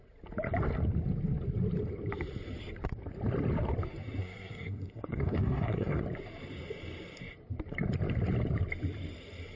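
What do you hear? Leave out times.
Scuba diver breathing underwater through a regulator.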